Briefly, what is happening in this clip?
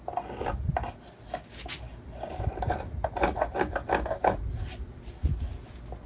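Small violin-maker's finger plane shaving the arch of a wooden violin plate, smoothing out high spots.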